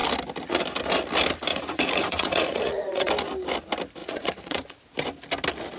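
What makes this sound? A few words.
aluminium foil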